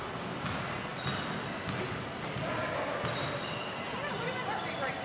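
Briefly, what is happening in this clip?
Elliptical cross-trainers running: a steady mechanical whirr and rumble of flywheels and pedal linkages, with faint voices talking underneath.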